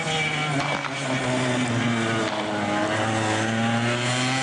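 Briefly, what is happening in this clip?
Racing go-kart engine being driven hard through a cone course, its pitch repeatedly dropping as it slows for turns and climbing again as the throttle opens.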